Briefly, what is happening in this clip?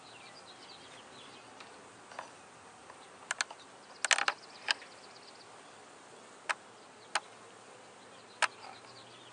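Honeybees buzzing at an open hive, with birds chirping faintly.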